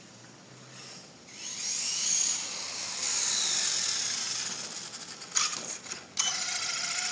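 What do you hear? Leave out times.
Brushless electric motor of a Traxxas 1/16 Slash VXL RC truck whining as it drives up and passes close, with a hiss of wheel spray off the wet asphalt.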